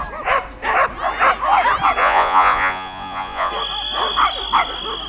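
Several dogs barking and yipping in rapid, overlapping barks, the excited barking of flyball dogs waiting to run. A steady high tone holds through the second half and stops shortly before the end.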